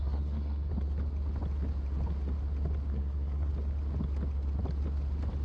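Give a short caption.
Heavy rain pattering on a car's windshield and roof, heard from inside the cabin as many scattered ticks over a steady low rumble.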